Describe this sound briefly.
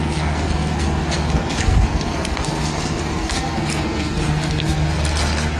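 Water running from a garden hose and splashing onto loose soil around young plants, over a steady low hum.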